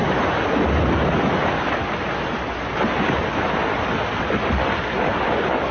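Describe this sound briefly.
Hippopotamuses thrashing in a river: steady splashing and churning water, with a few low thuds.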